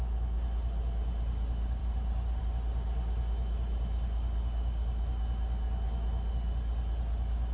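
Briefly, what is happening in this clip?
Fishing boat's engine running with a steady low drone.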